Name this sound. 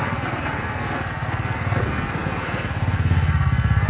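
motorcycle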